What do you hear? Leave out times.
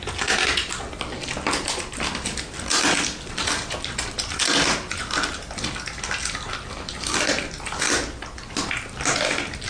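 Large dog chewing raw food with wet, irregular smacks and crunches of its jaws and tongue, some bites much louder than others.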